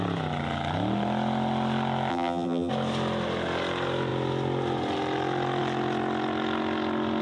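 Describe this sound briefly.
Formula Offroad hill-climb buggy's engine under hard throttle.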